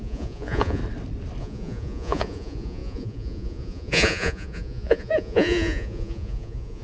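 Plastic sit-on-top kayak moving through shallow water and sticks, with a steady low rumble, scattered knocks, two short scraping rushes in the second half and a few brief squeaks.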